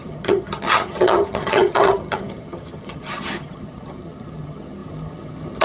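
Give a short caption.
Large tongue-and-groove pliers clicking and scraping against the screw-in upper heating element of an electric water heater as it is loosened and turned out of the tank.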